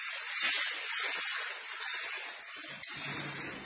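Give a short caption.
Disposable plastic protective gown and outer gloves rustling and crinkling as they are rolled up and pulled off.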